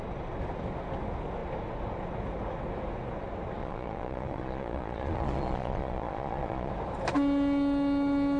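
Steady road and engine noise inside a semi-truck cab. About six and a half seconds in, a very loud, long, steady horn blast starts suddenly and is held, a warning to a tractor-trailer cutting in too close ahead.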